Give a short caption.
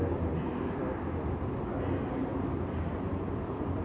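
Steady low rumble of distant city traffic, an even background hum with no distinct events.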